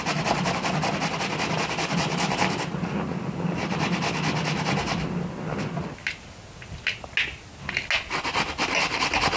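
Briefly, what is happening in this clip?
Raw pumpkin being rasped on a metal box grater in repeated strokes, together with the whir of a hand-pulled food chopper.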